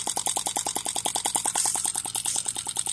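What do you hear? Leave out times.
Miniature single-cylinder four-stroke model engine running.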